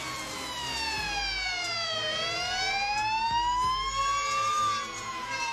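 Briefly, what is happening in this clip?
Hungarian fire engine's siren wailing.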